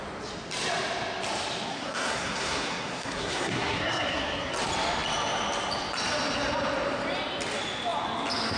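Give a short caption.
Badminton being played in a large echoing sports hall: repeated sharp racket strikes on a shuttlecock and short squeaks of shoes on the court mat, over steady background chatter.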